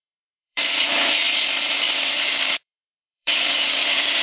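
Angle grinder cutting steel: a loud, steady, high-pitched grinding hiss. It cuts out abruptly to dead silence twice, each time for under a second.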